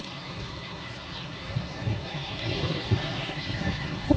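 Airbus A320-232's IAE V2500 turbofan engines running as the airliner rolls out on the runway after landing: a steady rush, joined about two seconds in by a thin steady high whine. A few short thumps come near the end.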